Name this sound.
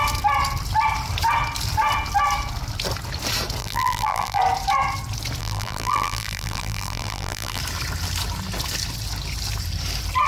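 dog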